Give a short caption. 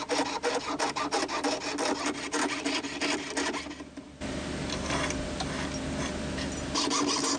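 Jeweler's saw cutting through a coil of 12-gauge fine silver wire, rapid back-and-forth rasping strokes that part it into jump rings.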